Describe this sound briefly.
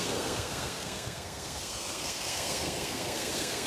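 Breaking surf foaming and washing around a person's legs, heard close up just above the water, swelling louder a few times as waves roll through.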